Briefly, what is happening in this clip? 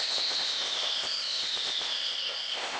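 Fireworks barrage firing continuously: dense crackling and popping.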